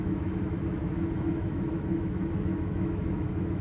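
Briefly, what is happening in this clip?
Steady low drone of a Great Lakes freighter's engine and shipboard machinery, a constant rumble with a few steady hum tones running through it.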